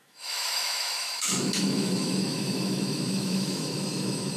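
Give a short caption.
Snow Peak Baja Burner gas stove.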